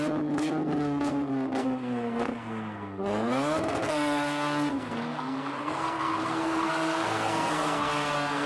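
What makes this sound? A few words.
car burnout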